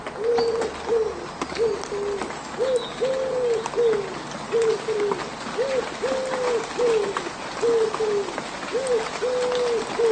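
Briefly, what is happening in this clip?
Rain falling and dripping onto mud, a steady patter with scattered drop clicks.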